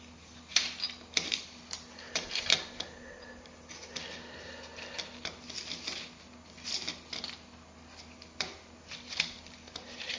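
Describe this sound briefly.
Plastic vacuum brush roll being handled and worked on by hand: irregular sharp clicks, taps and short scrapes of hard plastic parts, quiet in between.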